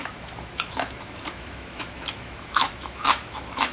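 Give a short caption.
Close crunching and chewing of a spicy seafood papaya salad with raw water spinach stems and crab.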